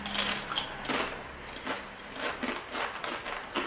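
Cheese-flavoured Doritos tortilla chips crunched as they are bitten and chewed, a run of irregular crisp crunches.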